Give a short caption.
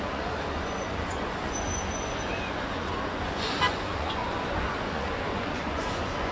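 Steady noise of heavy city traffic.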